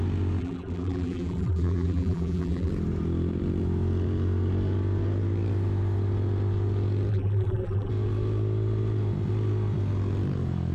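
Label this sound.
motorcycle engine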